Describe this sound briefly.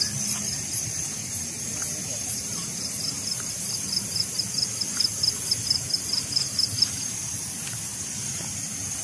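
Night insects calling in a steady high-pitched chorus.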